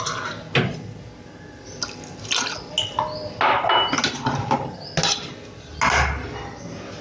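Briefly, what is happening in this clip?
Scattered drips, splashes and light clinks of water against a steel pot, ending with a glass of water poured into a steel pot of diced potatoes.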